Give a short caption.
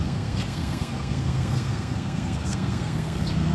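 Low steady rumble of distant motor traffic.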